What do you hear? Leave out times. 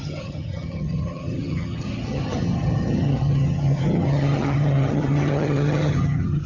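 Car engine running, heard from inside the cabin, its pitch climbing and falling with the throttle, with voices over it.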